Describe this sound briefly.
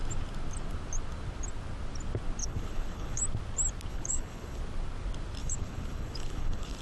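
Wind buffeting an outdoor action-camera microphone, a gusty low rumble that rises and falls, with faint short high chirps scattered through it.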